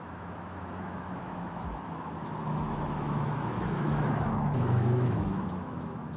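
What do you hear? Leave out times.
2022 Skoda Kodiaq RS with its 2.0 TSI petrol four-cylinder driving past.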